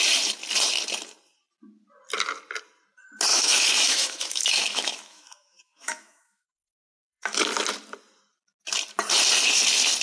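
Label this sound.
frying pan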